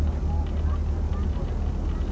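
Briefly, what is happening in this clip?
Steady low rumble of a car driving, heard from inside the cabin, with a constant hum over it and faint, indistinct voices.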